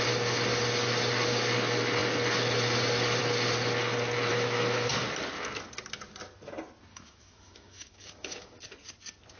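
Metal lathe running steadily as it chamfers the end of a small brass valve body, with a light tick about four times a second. About five seconds in, the motor is switched off with a click. The lathe then winds down, leaving only faint small clicks.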